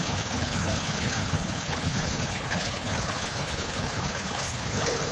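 Steady rain noise during a thunderstorm, an even hiss over a low, fluttering rumble.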